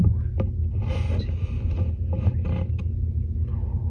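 Scattered clicks, creaks and rustling over a steady low hum, with a short burst of rustling about a second in.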